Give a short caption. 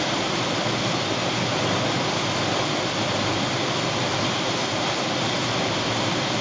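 Steady rushing noise of a tropical storm: wind and rough, whitecapped sea.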